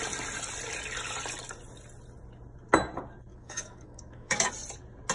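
Water poured from a glass jug into a steel cooking pot of fried chicken and spices, a steady splashing pour that stops about one and a half seconds in. Then several sharp clinks and knocks of a metal spoon against the steel pot as the mixture is stirred.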